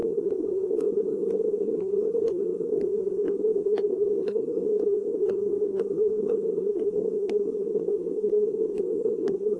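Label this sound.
ambient noise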